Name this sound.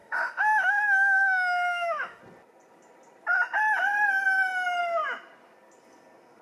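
rooster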